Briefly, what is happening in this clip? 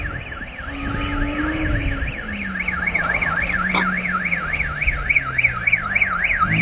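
A BMW 3 Series rally car's engine approaches at full throttle, its pitch climbing and dropping several times with gear changes.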